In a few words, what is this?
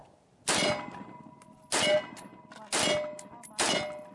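rifle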